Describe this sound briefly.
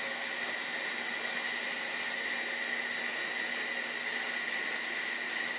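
Hand-held hair dryer running steadily, blowing hot air into a freezer's iced-up vents to melt the ice: a constant whirring hiss with a steady hum.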